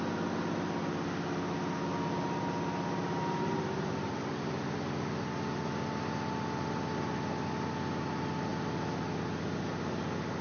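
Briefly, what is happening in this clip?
Motor boat under way: its engines run steadily under a continuous rush of wake water along the hull.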